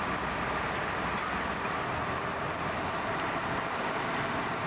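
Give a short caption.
Steady, dense mechanical noise like heavy machinery or a large vehicle engine running.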